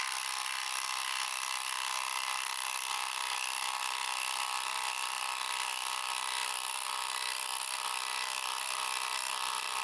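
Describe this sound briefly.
Milwaukee M12 FUEL (M12 FID) cordless impact driver hammering steadily without letup as it drives a long 10 mm screw, 15 cm long, by socket into a hardwood block. The tool is under heavy sustained load, run again and again to drain its 2.0 Ah battery.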